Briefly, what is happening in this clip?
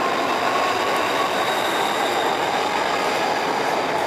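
ScotRail Class 334 electric multiple unit pulling out of the platform and accelerating past, its drive giving several whines that climb slowly in pitch over the running noise of wheels on rail. The sound grows steadily louder as the carriages go by.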